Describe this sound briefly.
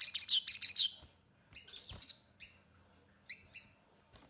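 A caged sogon (little spiderhunter) singing.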